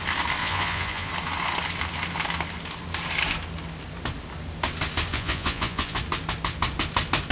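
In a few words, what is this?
clay pebbles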